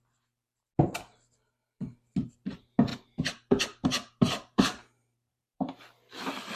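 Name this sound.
drywall knife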